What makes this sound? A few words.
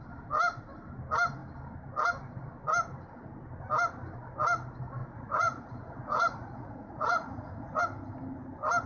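goose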